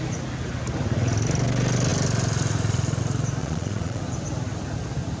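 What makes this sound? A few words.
engine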